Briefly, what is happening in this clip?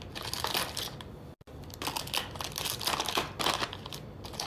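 Plastic snack wrappers crinkling and rustling in short irregular bursts as packets are handled and slotted into a plastic storage bin.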